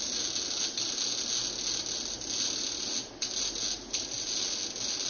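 MIG/MAG semi-automatic welder arc burning on a vertical weld: a steady crackling hiss, broken by two brief drops in the arc about three and a half and four seconds in.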